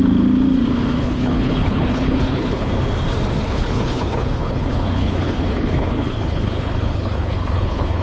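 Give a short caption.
Steady road noise of a Yamaha Lander 250 single-cylinder motorcycle being ridden, with a low drone of engine and wind throughout.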